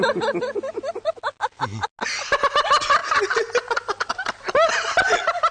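Men laughing loudly in rapid, repeated bursts, broken by a brief cut about two seconds in.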